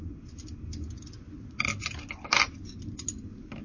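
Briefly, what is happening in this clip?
Irregular clinks and light clatter of small hard objects, some with a brief ring, over a steady low background rumble.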